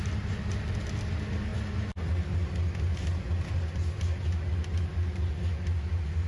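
Loud, steady low rumble, with a brief drop-out about one and a half seconds in.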